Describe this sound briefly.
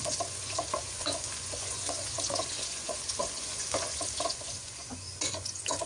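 Sliced onions frying in hot oil: a steady sizzle, with a utensil clicking and scraping against the pan as they are stirred.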